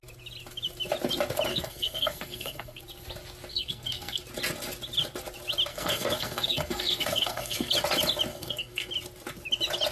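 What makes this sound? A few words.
chick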